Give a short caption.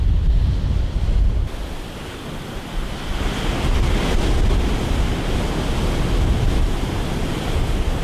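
Rough sea surf breaking and washing in, with wind buffeting the microphone.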